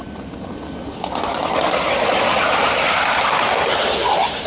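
Steel wheels of a 5-inch-gauge riding car rolling along the rails with a rider aboard. A quick run of clicks over the rail joints comes about a second in, and the rolling noise grows, then fades near the end with a few short squeaks.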